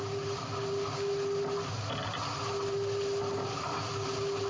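Wind buffeting the microphone and rushing water as a sailing catamaran moves along, with a steady humming tone that drops out briefly near the middle.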